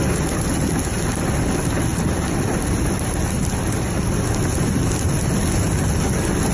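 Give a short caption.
Heavy rain falling steadily on wet ground and a streaming road, an even hiss of rain.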